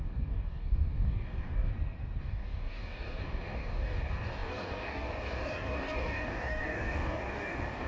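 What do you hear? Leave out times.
JR Freight EH500 electric locomotive and its container wagons rolling past, wheels clattering on the rails.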